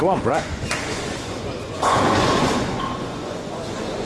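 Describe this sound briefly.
Ten-pin bowling centre noise.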